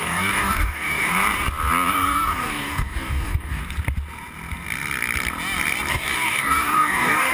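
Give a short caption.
Motocross bike engine running hard, its pitch repeatedly climbing and dropping as the rider accelerates and shifts gear.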